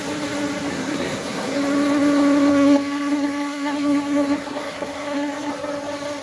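Honeybees buzzing at the hive entrance, a steady wingbeat hum. It swells about one and a half seconds in and drops off suddenly about halfway through, as a bee flies close and away.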